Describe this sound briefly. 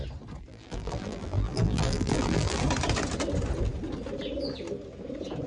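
Domestic pigeons cooing in a loft.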